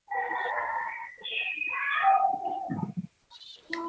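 A faint, drawn-out animal call in the background, lasting about three seconds in several held parts and dropping in pitch near the end.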